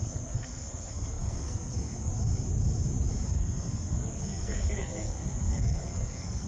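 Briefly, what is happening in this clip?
Insects chirring steadily at a high pitch.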